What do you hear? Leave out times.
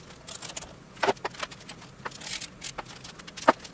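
Irregular light metallic clicks and clinks of hand tools and parts being worked on an engine's fuel distributor and intake fittings, a few taps a little louder than the rest.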